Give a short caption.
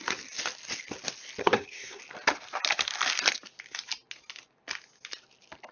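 Plastic wrapping being torn and crinkled off sealed trading-card boxes, in repeated bursts with knocks and scrapes as the boxes are handled.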